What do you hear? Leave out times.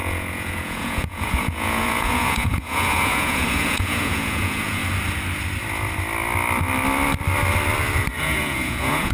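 Motocross bike engine revving up and falling back again and again as the rider accelerates and shuts off around the track, heard from the rider's helmet camera over a steady low rumble. Occasional sharp knocks cut through.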